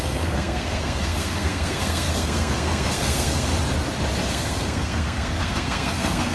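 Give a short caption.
Freight train of covered hoppers and tank cars rolling past with a steady rumble.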